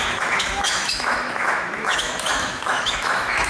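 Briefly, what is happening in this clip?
Table tennis rallies: the ball clicking on the table and off the paddles in quick back-and-forth exchanges. More ball clicks come from neighbouring tables, echoing in a large sports hall.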